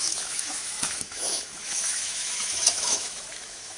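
Mutton and potato pieces being stirred and turned with a spatula in a metal kadai, scraping against the pan, over a steady sizzle of frying in oil and spices: the koshano stage of browning the meat in its masala.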